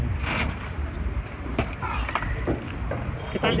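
Low rumble of wind and handling noise on a handheld phone microphone outdoors, with two sharp clicks a little under halfway through. A man's voice starts near the end.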